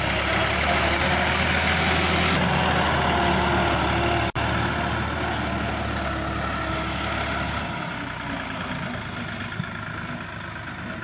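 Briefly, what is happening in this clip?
Sonalika DI 60 tractor's diesel engine running as it hauls a trailer loaded with soil.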